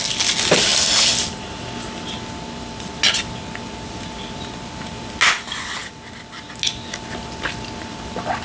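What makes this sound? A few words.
straw wrapper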